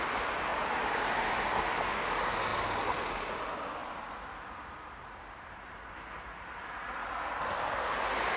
By main gates at Purcell School
16 August, 10:07